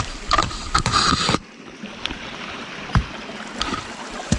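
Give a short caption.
Small woodland stream running steadily.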